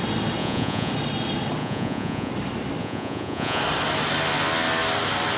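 Steady street background noise, a continuous hiss and rumble like traffic, that shifts in tone about two-thirds of the way in.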